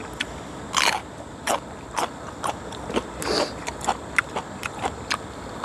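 Eating sounds close to a clip-on microphone: irregular crunches and wet clicks of chewing, about two a second, with a crisp bite into a raw green chili pepper near the end.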